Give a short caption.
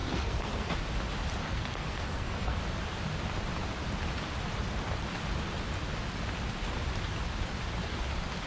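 Steady, even hiss of water.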